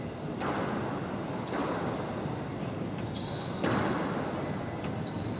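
Squash rally: the ball cracks off racquets and the front wall about five times, echoing in the court, with short high squeaks of court shoes on the wooden floor between strikes.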